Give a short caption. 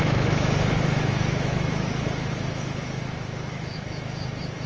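Engine idling with a steady low hum that slowly fades.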